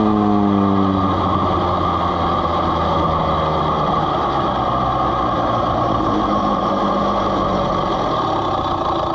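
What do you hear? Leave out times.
Vortex ROK GP 125cc two-stroke kart engine winding down from speed.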